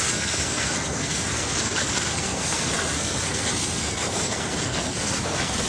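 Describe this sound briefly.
Steady, loud rush of wind buffeting the microphone of a camera carried by a skier going downhill, mixed with the hiss of skis sliding on groomed snow.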